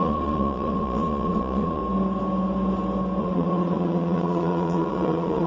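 Inside the cabin of a New Flyer C40LF transit bus: the John Deere 6041H engine and drivetrain running steadily, with a held hum and a fainter high whine that sinks slightly in pitch. A deep low rumble under it drops away about three and a half seconds in.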